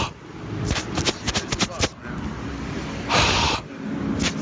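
Close-up chewing and lip-smacking right against a phone's microphone: irregular runs of sharp clicks, with two loud rushes of noise, one at the very start and one about three and a half seconds in.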